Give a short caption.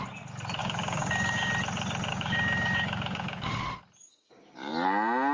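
Tractor engine running steadily in long stretches that stop and start again.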